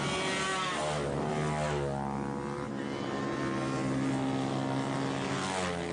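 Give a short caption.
Several racing minibike engines running hard as the bikes pass one after another, each note climbing and falling in pitch as they rev out of the corner and shift, the passes overlapping.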